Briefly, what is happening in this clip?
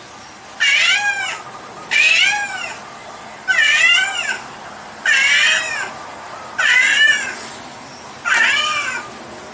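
A domestic cat meowing repeatedly.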